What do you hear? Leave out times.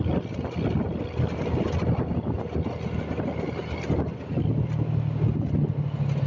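Motorcycle ride along a highway: wind buffeting the microphone and road noise.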